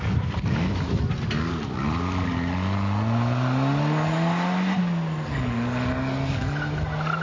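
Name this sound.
rally car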